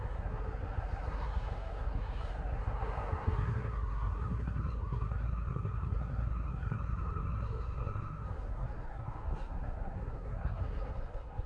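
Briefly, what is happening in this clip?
Motorcycle engine running while riding, a loud steady rumble whose note shifts a few times.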